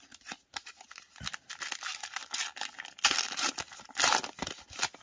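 Foil wrapper of a Magic: The Gathering booster pack being torn open and crinkled by hand: a run of crackling rips, the loudest a little past the middle.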